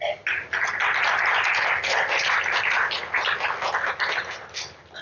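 An audience applauding: scattered claps at first, then steady clapping that thins out and stops about four and a half seconds in.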